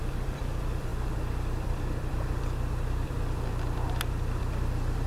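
Narrowboat's diesel engine idling, a steady low hum, with one sharp click about four seconds in.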